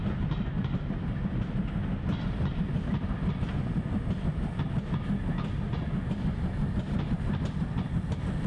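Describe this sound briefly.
Steam-hauled passenger train running past: the Southern Railway 'Schools' class three-cylinder 4-4-0 No. 926 'Repton' and its coaches making a steady, loud noise on the track as the carriages roll by.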